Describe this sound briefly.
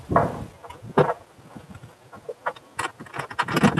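Light metallic clicks, taps and rattles of solar-panel mounting clamps being handled and slid into their rail at irregular intervals.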